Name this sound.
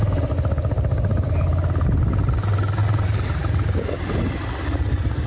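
motorcycle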